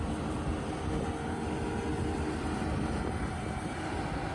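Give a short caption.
A JCB 3CX backhoe loader's four-cylinder diesel engine running steadily while the machine works its backhoe and moves across the dirt, with a steady whine over the engine note.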